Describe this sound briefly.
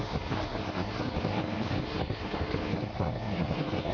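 Wind buffeting the microphone over the steady wash of breaking sea surf.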